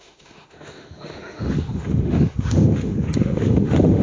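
Near quiet at first, then indistinct voices of people nearby from about one and a half seconds in.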